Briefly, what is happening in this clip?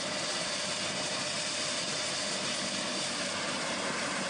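Bell 429 GlobalRanger helicopter running on the ground at idle, its twin turboshaft engines giving a steady high whine under the turning main and tail rotors.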